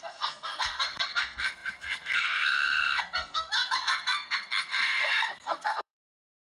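Chicken clucking and cackling in a rapid, continuous run that cuts off suddenly about a second and a half before the end.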